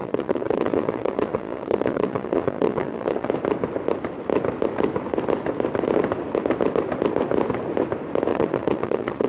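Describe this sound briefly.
Fireworks display: a rapid, continuous barrage of bangs and crackles from shells bursting overhead, starting suddenly.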